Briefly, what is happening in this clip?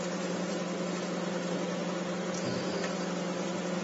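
A steady low electrical hum from a kitchen appliance, with a faint tap or two from a plastic fork stirring food in a plastic bowl.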